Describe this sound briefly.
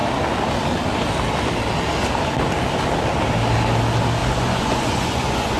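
Steady heavy rain falling, with a few sharp taps scattered through it.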